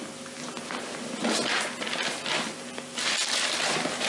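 Thin Bible pages being leafed through: a few faint paper rustles and crinkles, the longest near the end.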